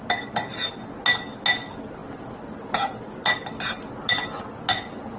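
Metal fork clinking against the sides of a glass bowl while stirring rehydrating freeze-dried scramble, about nine irregular ringing clinks, the loudest about four seconds in.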